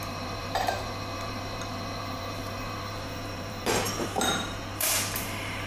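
Glass lab beakers clinking as they are handled and set down on a steel bench: a faint knock about half a second in, then a few sharper, louder clinks near the end, over a steady low hum.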